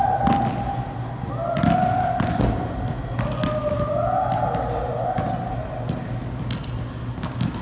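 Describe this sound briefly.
A size 2 soccer mini ball being juggled, its light taps off the feet repeating irregularly.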